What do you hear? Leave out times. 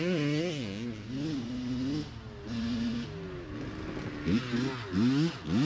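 Youth dirt bike engines revving up and down as riders pass one after another, the pitch rising and falling with throttle and gear changes.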